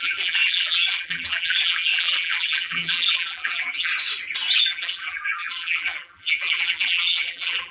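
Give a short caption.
A small flock of pet budgerigars chattering without a break, with frequent short, sharp chirps and squawks over the top.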